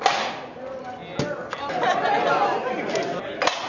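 Several teenagers' voices talking and calling out over one another, with three sharp knocks spread through.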